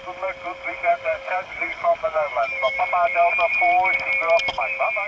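A ham station's voice received over single-sideband on the 10-metre band, coming from the Elecraft KX3 transceiver's speaker: thin, narrow-sounding speech with a steady whistle under it that stops near the end.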